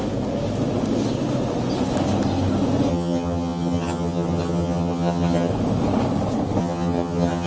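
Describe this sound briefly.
Mercedes-Benz Sprinter minibus heard from inside the cabin while driving: steady engine and road rumble that grows slightly louder.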